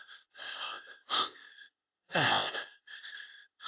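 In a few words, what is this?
breathing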